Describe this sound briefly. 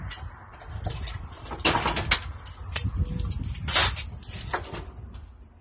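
Metal mini bike frame parts being handled, with several short clanks and scrapes.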